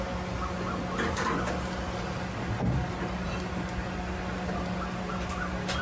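Steady background hum with two sharp knocks, about one and a half and two and a half seconds in, and a few light clicks near the end: utensils and containers being handled on a food stall counter.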